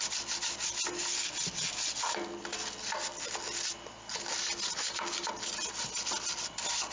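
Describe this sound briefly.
Hand scrubbing on the garden tractor's bodywork with cleaner: rapid, repeated back-and-forth rubbing strokes that go on without a break.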